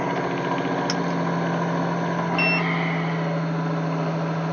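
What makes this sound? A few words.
pulse motor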